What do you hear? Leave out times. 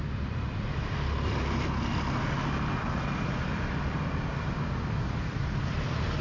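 City street traffic: a steady rumble of engines with vehicles passing by at intervals, swelling and fading.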